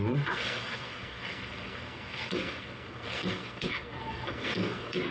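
Metal spatula stirring and scraping mung beans frying in oil in a steel wok, with a sizzle that thins after the first second and several short scrapes and taps of the spatula against the pan.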